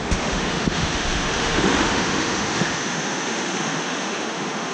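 Sea waves washing onto the shore, an even rushing hiss, with wind rumbling on the microphone for the first few seconds.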